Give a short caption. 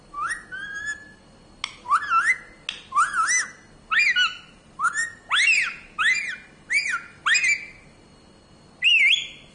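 Indian ringneck parrot giving a run of about a dozen short whistled calls, each a quick note that rises and falls, with brief pauses between them.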